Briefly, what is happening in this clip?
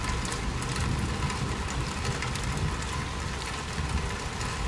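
Steady rain falling, an even hiss with no single drops standing out.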